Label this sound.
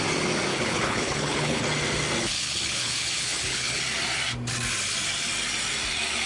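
woodworking machine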